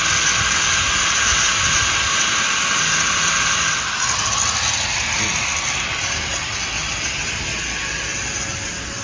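Corded angle grinder cutting into the steel of a pickup's front brake assembly, a steady high grinding hiss, taking off metal so a wire wheel will sit flush. The grinding drops away about three and a half seconds in, leaving a fainter steady noise.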